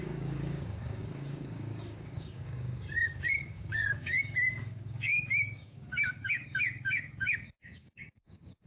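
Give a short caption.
Greater green leafbird (cucak ijo) singing.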